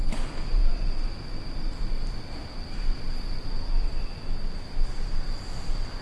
Cra., Medellín, Belén, Medellín, Antioquia, Colombia - Noche
Un parqueadero casi sin vehículos, podría ser porque los dueños de estos bienes se encuentran
horrorizados por el mugre y suciedad que causa la caída de material orgánico por parte del bosque
que se encuentra al lado izquierdo de la foto.
September 2022